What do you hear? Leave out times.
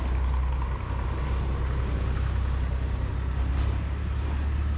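Street traffic.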